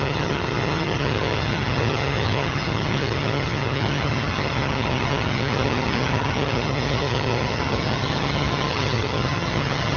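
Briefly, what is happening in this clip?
Cessna 172N's four-cylinder Lycoming engine and propeller at climb power, a steady unbroken drone heard inside the cockpit as the aircraft climbs away from a low pass over the runway.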